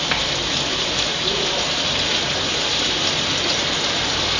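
Onions and green chillies frying in hot oil in a wok, with a steady sizzle while thick sauce is poured in.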